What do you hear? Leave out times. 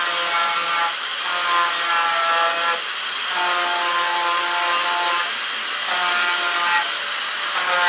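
Small handheld disc sander running over lead body filler on a door bottom.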